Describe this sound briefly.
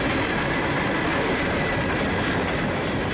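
Empty Norfolk Southern coal hopper cars rolling past, their wheels making a steady whirring on freshly ground rail, which leaves the rail head ridged so that it sings under the wheels.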